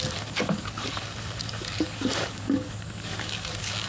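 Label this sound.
plant rustling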